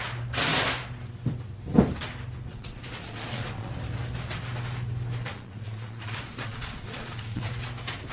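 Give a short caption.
Rummaging through garage shelves and a tool chest.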